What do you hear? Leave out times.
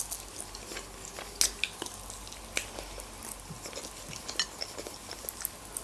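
A person biting and chewing a pan-fried chicken wing in sweet-sour pomegranate sauce: irregular small crunches and wet mouth clicks, a few of them louder.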